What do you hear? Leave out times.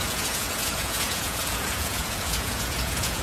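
Heavy hurricane rain and wind: a steady, even hiss with no distinct gusts or impacts.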